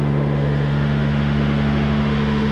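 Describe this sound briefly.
Cummins Onan 7.5MDKBJ marine diesel generator running at a steady speed.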